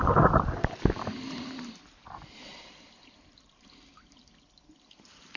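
Water splashing as an FPV freestyle quadcopter crashes into water: one loud splash just after the start, then quieter dripping and trickling water close to the drone's on-board camera.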